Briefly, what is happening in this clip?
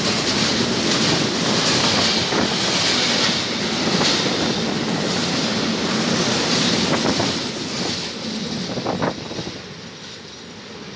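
Bombardier TRAXX E.494 electric locomotive passing through at speed with a long container freight train.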